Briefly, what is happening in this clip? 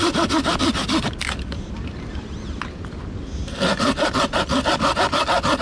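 Small hand saw cutting through a branch in three bouts of quick back-and-forth strokes, with short pauses between them.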